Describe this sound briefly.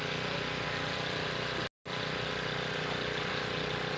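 An engine idling steadily, an even, unchanging hum.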